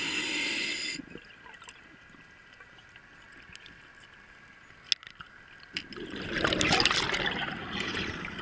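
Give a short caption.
Scuba diver's regulator breathing underwater.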